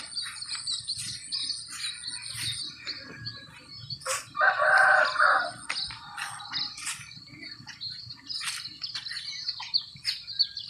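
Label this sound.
rooster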